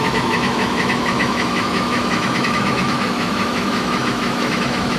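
Apple Macintosh Quadra 950 running: a steady machine hum with a thin whine from its cooling fan and SCSI hard drive, over a rapid, faint, even ticking that fades during the first half, as the startup drive is tested.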